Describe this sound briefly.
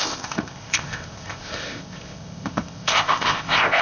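Model railway coach and its packaging being handled: plastic wrapping rustles and crinkles, with light clicks and knocks as the plastic coach and the cardboard box tray are moved.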